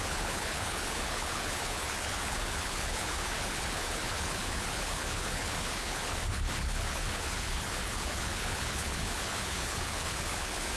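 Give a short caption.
Thunderstorm: rolling thunder over a steady hiss of rain.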